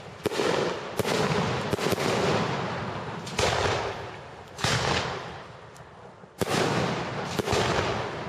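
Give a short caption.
Professional fireworks display.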